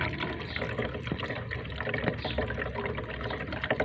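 Bathtub overflow water running down through the overflow connection into the stainless drain pipe: a steady trickle with small drips. It shows that the overflow joint is carrying water during a fill test.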